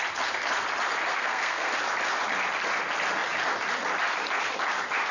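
Audience applauding, many hands clapping at a steady, even level from start to finish.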